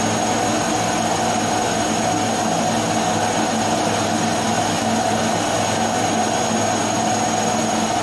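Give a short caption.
Vacuum cleaner motor running steadily with its suction hose nozzle pressed against the bare skin of a stomach: an even rushing hum with a thin high whine, unchanging throughout.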